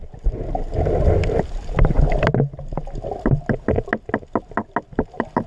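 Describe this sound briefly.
Water moving and gurgling around an action camera held underwater, heard muffled through its waterproof housing.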